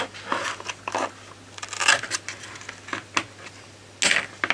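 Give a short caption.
Thin iSesamo metal prying tool scraping and clicking along the edge of an iPhone 11's cracked screen as it cuts through the heat-softened adhesive: scattered short scratches and sharp ticks.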